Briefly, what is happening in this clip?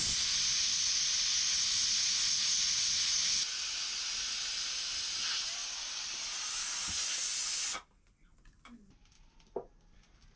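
Loud, steady hiss from a hot cooking pan.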